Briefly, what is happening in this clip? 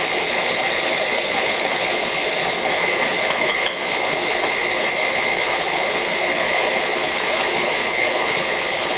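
Electric stand mixer running steadily with a constant whine, its beaters churning cake batter in a glass bowl. A spatula scrapes and clinks now and then against the glass.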